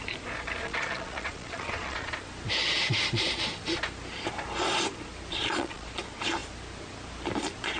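Close-up eating sounds: a string of melted cheese from a mozzarella stick being sucked in with short noisy slurps, about three seconds in and again about five seconds in, then wet mouth clicks of chewing.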